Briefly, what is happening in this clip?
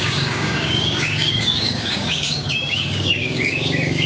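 Many caged market birds chirping and twittering at once, a dense stream of short overlapping calls, over a low background murmur.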